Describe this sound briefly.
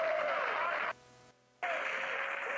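A church congregation responding noisily with voices and clapping, with a long held note over the din.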